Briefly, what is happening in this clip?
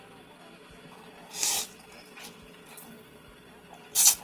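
Instant noodles being slurped.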